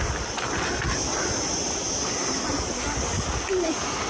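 A steady, high-pitched chorus of insects, with a few scuffs of footsteps on dry, sandy rock.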